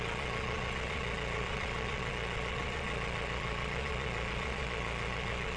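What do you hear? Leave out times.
Yanmar EG83Y tractor's diesel engine running hard under the load of a plough.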